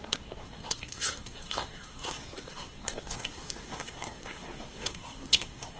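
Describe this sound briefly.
Crunching and chewing of crisp deep-fried snacks: a run of sharp, irregularly spaced crunches with softer chewing between them.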